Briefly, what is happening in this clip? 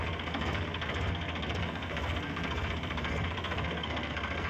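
Ace 550 DI tractor's diesel engine running, with the tractor stuck in deep mud.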